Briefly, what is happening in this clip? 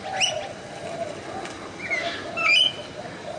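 Birds chirping in short, sharp, high calls, some in quick runs, over a soft low call that repeats underneath.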